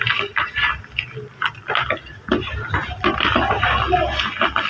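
Chunks of dried white cement crunching and crumbling as they are squeezed in the hands, with loose powder sifting down. Irregular crackles and snaps that thicken into a denser crunch about three seconds in.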